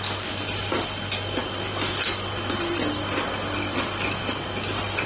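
Eating sounds: soft chewing with a few scattered small clicks and taps of fingers and food on a plate, over a steady low hum.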